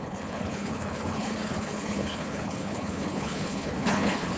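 Komatsu excavator's diesel engine running steadily during demolition work on a concrete-block wall, with one sharp crack of the bucket against concrete about four seconds in.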